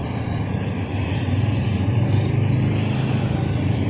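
Low steady background rumble, louder from about two to three and a half seconds in.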